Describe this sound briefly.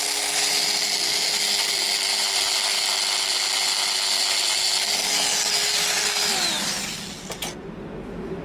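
Handheld electric rotary tool running at high speed against a small metal part clamped in a vise, with a steady high whine and a hiss of grinding. Its pitch dips slightly now and then as it bites.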